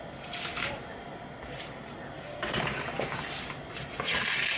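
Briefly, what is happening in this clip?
Cooking sounds at a stovetop pan of simmering tteokbokki broth: scattered light clicks and knocks of bowls and utensils, and several short noisy rustling bursts as sliced vegetables are tipped into the pan.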